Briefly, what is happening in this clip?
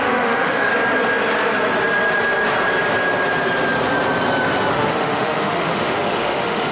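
Airbus A330 twin-jet airliner on final approach with gear down, passing low.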